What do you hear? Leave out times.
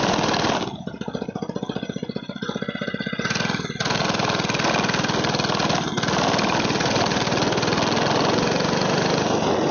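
Motorcycle engine running steadily while riding.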